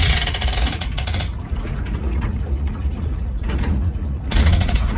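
Wort streaming and splashing back into a stainless brew kettle as a brew-in-a-bag grain bag is hoisted out to drain. It is heavier for the first second or so and again near the end, with a steadier trickle between.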